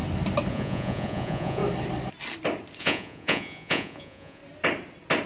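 A steady low hum, then, after an abrupt drop, about six light knocks and clinks as cast gunmetal valve parts and nuts are picked up and set down.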